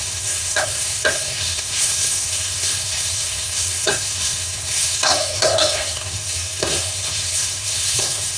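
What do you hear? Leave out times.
Shiitake, ginger and a garlic–pepper–coriander-root paste sizzling in a little oil in a wok.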